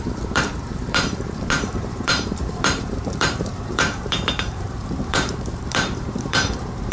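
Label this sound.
hammer on anvil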